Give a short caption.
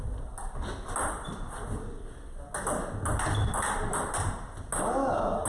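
Table tennis rally.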